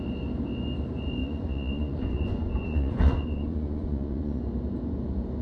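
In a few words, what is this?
train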